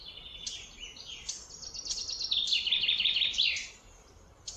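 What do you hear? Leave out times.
Birds singing.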